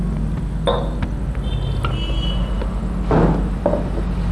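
Drinking glasses clinking and being set down on a wooden table: a few short clinks and knocks with a brief glassy ring, the loudest knock about three seconds in.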